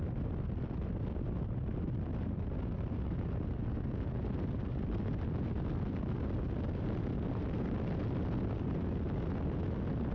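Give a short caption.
Heavy wind buffeting on the microphone of an onboard camera in the open cockpit of a KTM X-Bow at track speed, over the sound of the car running hard. Loud and steady.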